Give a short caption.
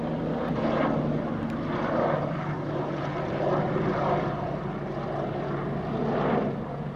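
Police helicopter flying by.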